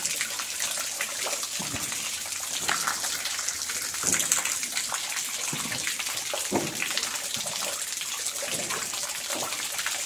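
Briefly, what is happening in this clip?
Thin streams of spring water falling from a rock overhang and splashing onto the stones at a cave mouth: a steady hiss with many small drip taps.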